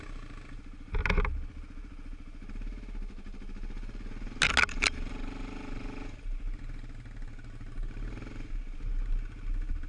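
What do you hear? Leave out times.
Sport quad engines running steadily at a slow trail pace, heard from onboard one of the quads.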